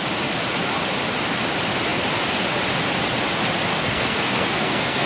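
Floodwater pouring over a dam and churning in the turbulent boil below it, a steady unbroken rush.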